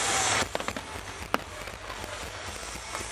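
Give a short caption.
Fireworks exploding.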